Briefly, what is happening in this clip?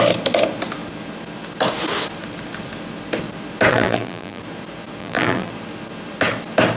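Typing on a computer keyboard: irregular key clicks, some in quick runs and some single, louder strokes, as shell commands are entered.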